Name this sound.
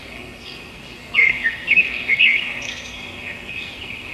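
bird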